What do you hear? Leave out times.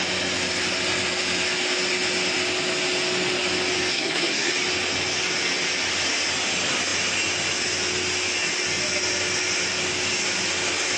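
Floating fish feed extruder, a screw extruder driven by an electric motor, running steadily as it is fed, giving an even, unbroken machine noise with a faint tone that fades in and out.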